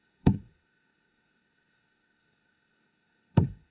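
Two darts striking a Winmau bristle dartboard, each a short, sharp knock: one about half a second in and another near the end.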